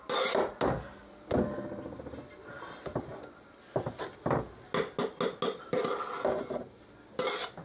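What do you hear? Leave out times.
A measuring cup and a knife clinking and scraping against a flour canister and a stainless steel mixing bowl as flour is scooped, levelled and tipped in. Many short, sharp clinks and scrapes come in irregular clusters.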